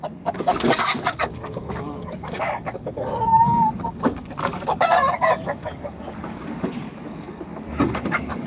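Domestic chickens clucking in irregular bursts of loud calls.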